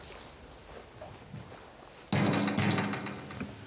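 Two hollow knocks on an aluminium diamond-plate tank, about half a second apart, the first ringing on briefly, after a couple of seconds of quiet.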